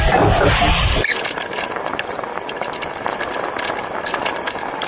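Spatula scraping and clicking against a nonstick pan as chicken pieces are stir-fried in a garlic-chilli paste: a run of small, quick clicks that turns fainter and thinner about a second in.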